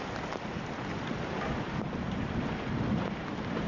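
Heavy rain falling in a downpour, an even hiss of drops hitting the ground and the microphone, with a low rumble building in the second half.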